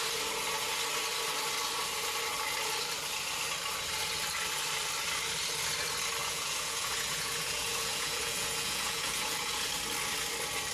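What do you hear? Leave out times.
XL Pro floor machine running steadily, its spinning bonnet pad scrubbing across carpet during encapsulation bonnet cleaning, with a constant motor hum under the scrubbing noise.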